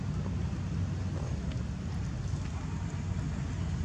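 Steady low rumbling background noise, with a few faint ticks.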